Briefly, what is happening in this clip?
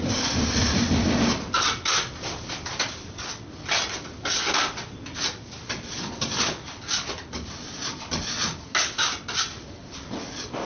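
Putty knife scraping and tapping against a fibre-cement ceiling board as joint compound is spread over a gauze-taped seam, in many short, irregular strokes.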